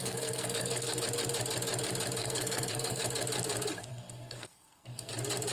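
Husqvarna Viking sewing machine with a walking foot running at a steady fast stitch, sewing a seam. About three and a half seconds in it slows and stops for a moment, then starts stitching again.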